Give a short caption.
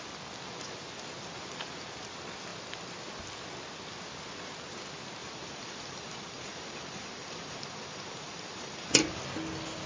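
Steady rain falling.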